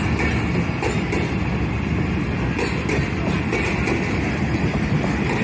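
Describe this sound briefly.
A Pakistan Railways express train passing close by.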